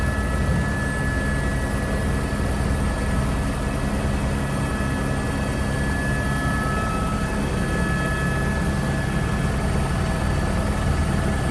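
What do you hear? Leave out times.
Helicopter engine and rotor noise heard from inside the cockpit in flight.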